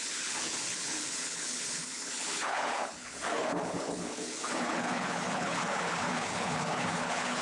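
Handheld shower head spraying warm water onto a silkscreen in a tub, a steady hiss of spray that dips briefly about three seconds in. This is the washout of the diazo photo emulsion, where the unexposed parts of the stencil rinse out of the mesh.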